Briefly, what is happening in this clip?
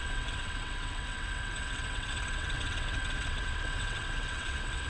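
Aérospatiale Alouette II turbine helicopter in low flight, heard from inside its cockpit: a steady high turbine whine over the low rumble of the rotor, with the same level throughout.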